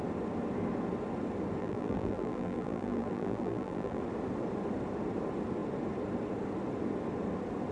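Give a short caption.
Steady, even low-pitched background noise with a faint tone in it, unchanging throughout, without distinct pencil strokes standing out.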